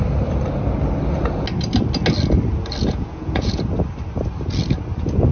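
Hand tools and a borrowed jack being worked after a tire change: irregular metallic clicks, ratchet-like ticks and clanks, most of them from about one and a half seconds in.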